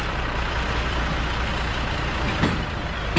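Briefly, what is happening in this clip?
Diesel semi-truck engine idling steadily.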